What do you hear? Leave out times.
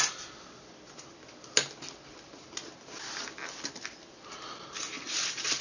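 Packing being opened by hand: tape peeled from a cardboard shipping box, cardboard handled, and a bubble-wrap sleeve crinkled and torn off a boxed phone case. Irregular rustles, tears and knocks.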